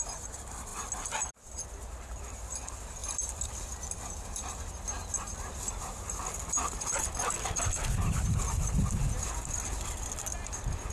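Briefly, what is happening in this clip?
Dogs playing together, a German shepherd, a young golden retriever and a small terrier, with brief dog vocal sounds over a steady low rumble.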